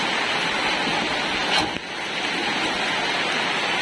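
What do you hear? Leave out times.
Steady rushing noise of heavy rain falling on moving floodwater.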